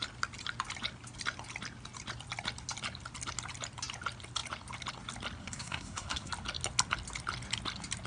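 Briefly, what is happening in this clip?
A dog lapping goat milk from a stainless steel bowl: a fast, steady run of wet tongue clicks against the liquid and the metal.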